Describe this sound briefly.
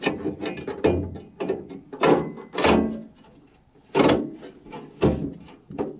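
Irregular knocks, thunks and scraping of sheet metal as the Atwood 8531-III RV furnace's casing and exhaust pipe are handled and worked back into the furnace opening.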